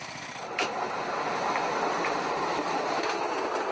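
Bamboo train running on the rail track: its small engine and the platform's wheels clattering on the rails. A sharp knock about a second in, after which the running noise gets louder.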